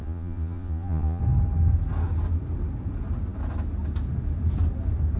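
Passenger train running: a steady low rumble with a few faint clicks.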